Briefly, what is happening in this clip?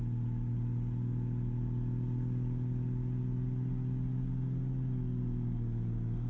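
Performance car engine heard from inside the car, holding a steady note on a rolling start.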